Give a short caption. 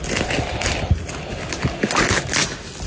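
Hands handling a product box.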